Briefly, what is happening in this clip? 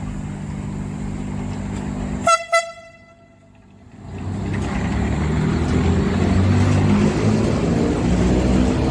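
FS E.636 electric locomotive running with a steady low hum as it pulls out.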